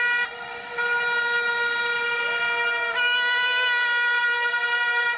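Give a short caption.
Party horns blown in a crowd: one loud, steady blaring tone held almost without a break.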